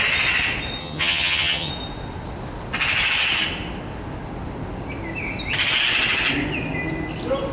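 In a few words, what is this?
magpie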